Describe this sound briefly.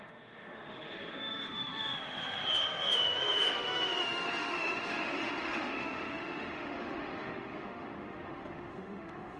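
WhiteKnightTwo carrier aircraft's four turbofan jet engines at full power as it takes off and climbs past overhead.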